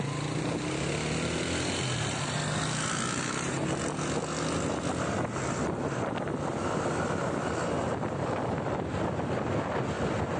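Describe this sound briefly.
Road travel heard from a moving vehicle.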